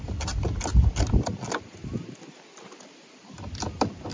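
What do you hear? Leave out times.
Ratchet wrench clicking in short irregular runs as the mirror's mounting nuts are unscrewed.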